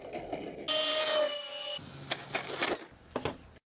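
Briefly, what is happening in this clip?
Electric motors of an RC A-10 Warthog model jet (twin ducted fans plus propellers), first whining in short uneven bursts of rising and falling pitch with sharp clicks. After a brief cut.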